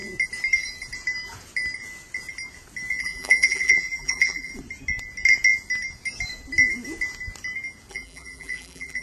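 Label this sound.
straw rustling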